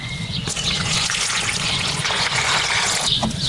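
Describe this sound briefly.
Hens clucking and split firewood clattering as it is handled.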